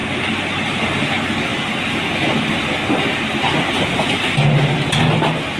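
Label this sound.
falling bricks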